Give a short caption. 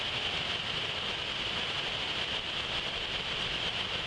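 Mountain waterfall cascading over rock: loud, steady rushing of white water, with no change in strength.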